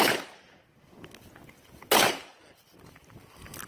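Two gunshots on an outdoor firing range, about two seconds apart, each a sharp crack with a short tail.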